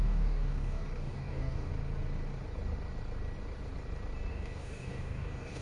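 Car engine idling, a steady low hum heard from inside the cabin, with a short click near the end.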